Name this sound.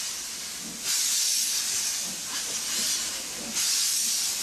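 steam locomotive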